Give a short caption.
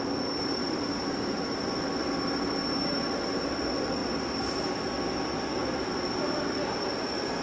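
CNC gun drilling machine running: a steady mechanical noise with a constant high-pitched whine over it.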